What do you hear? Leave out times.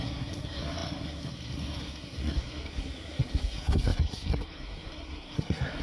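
Indistinct background voices and steady hall noise, broken by a scatter of short knocks and thumps.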